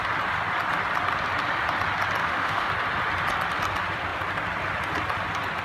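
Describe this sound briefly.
HO-scale model freight cars rolling past on the track: a steady rolling noise of metal wheels on rail, with faint light clicks scattered through it.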